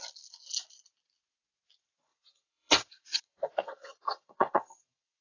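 A cardboard kit box being handled and its plastic-wrapped canvas roll tipped out onto the table: a brief rustle, a sharp knock about two and a half seconds in, then a run of short crinkles and taps.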